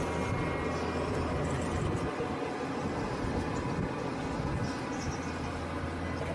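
A vehicle engine idling steadily, a low hum under an even rushing noise.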